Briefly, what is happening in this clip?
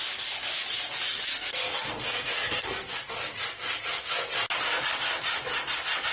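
Sandpaper rubbed by hand back and forth along the rail of a wooden longboard deck, rounding off the edge. The strokes are rhythmic.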